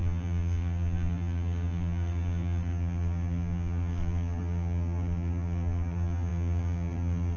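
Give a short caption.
Heavy machinery diesel engine running steadily at a low, even hum.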